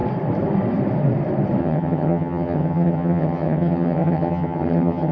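Steady rumble of a Boeing 787-8's GEnx-1B engines and rushing air heard inside the cabin as the airliner climbs after takeoff, with a faint steady whine above it.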